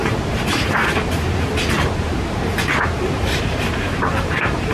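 Paperback book pages being leafed through, a few short papery swishes and flicks as she searches for a page.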